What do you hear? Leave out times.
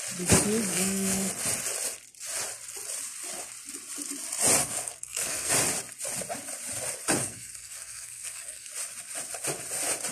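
Thin plastic bags crinkling and rustling unevenly as fish are handled and bagged, with two brief drops to silence.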